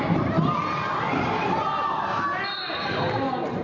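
Many children's voices shouting together with a crowd cheering, over the bounce of a basketball on the court.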